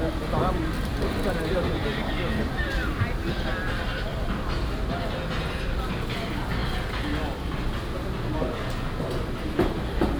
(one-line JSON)
{"title": "大竹黃昏市場, Luzhu Dist., Taoyuan City - evening market", "date": "2017-08-01 16:20:00", "description": "Traditional evening market, traffic sound", "latitude": "25.02", "longitude": "121.26", "altitude": "75", "timezone": "Asia/Taipei"}